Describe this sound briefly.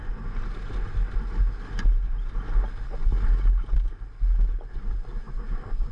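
Enduro motorcycle running off-road, heard through a rider-worn action camera, with heavy wind buffeting on the microphone giving a loud, uneven rumble.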